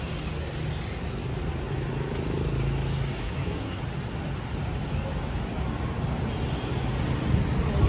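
City street traffic: a steady rumble of cars and motor scooters running along the road.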